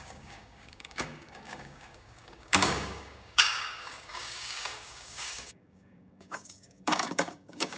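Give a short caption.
Hard PVC pipe fittings knocking and clicking against each other, with several longer scraping rubs as a pipe is pushed into a PVC cap.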